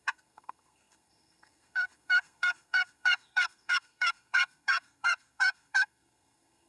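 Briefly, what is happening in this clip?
Turkey yelping.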